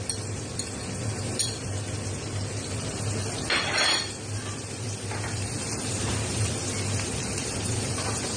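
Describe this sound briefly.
Minced garlic and ginger sizzling in melted butter in a nonstick frying pan, with a steady hiss, while a wooden spatula stirs, scrapes and knocks against the pan.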